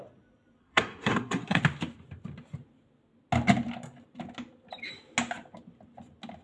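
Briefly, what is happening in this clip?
Countertop blender: a few knocks and clatters as the jar is handled and set on its base.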